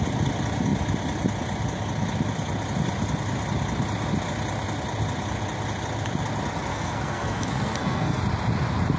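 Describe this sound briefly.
Chevrolet C10 pickup's engine idling.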